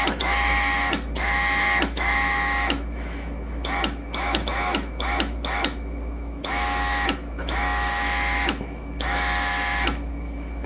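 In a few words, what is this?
airbrush compressor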